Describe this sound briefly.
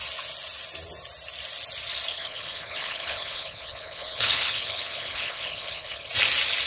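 Flour-dredged Black Sea gobies sizzling as they fry in hot oil in a frying pan, a steady hiss that swells at times. Forks turning the fish give a few light clicks against the pan.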